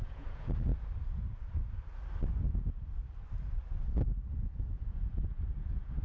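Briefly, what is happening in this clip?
Wind buffeting the microphone: a loud, gusty low rumble with a few brief pops.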